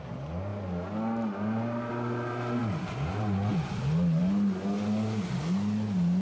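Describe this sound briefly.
Personal watercraft engine revving up and down over and over as the throttle is opened and closed.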